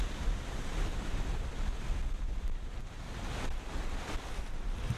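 Strong wind buffeting the microphone with a heavy, uneven low rumble, over the steady wash of sea surf.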